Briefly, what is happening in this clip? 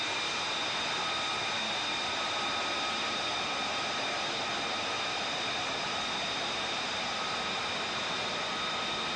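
F-35B Lightning II's F135 turbofan jet engine running: a steady jet roar with a high whine of several steady tones.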